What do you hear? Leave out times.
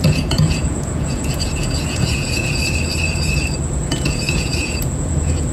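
Wire whisk stirring and scraping through softened butter in a glass bowl, quiet, with a few sharper clinks of the whisk against the glass.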